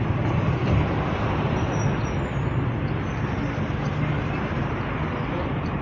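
Steady room noise of a large hall: a low hum under an even hiss, with no distinct sounds standing out.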